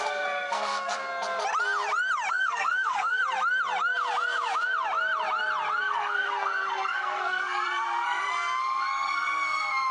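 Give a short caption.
Several emergency-vehicle sirens sound together as police and fire vehicles pass.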